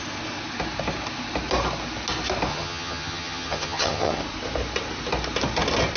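Metal spoon scraping and knocking against the inside of a pot as baked chicken tahchin is dug out, with scrapes from its crisp bottom crust (tahdig). Irregular clicks and scrapes, a few at first and thicker near the end.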